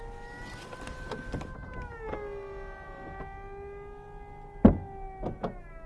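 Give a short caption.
Audi RS 5 Cabriolet's power-operated fabric roof mechanism running: a steady motor whine that shifts pitch a few times, with clicks and clunks from the roof linkage.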